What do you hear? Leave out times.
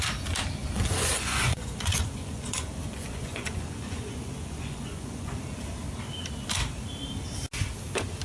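Small hard plastic clicks and knocks from a Lego Technic car model being handled.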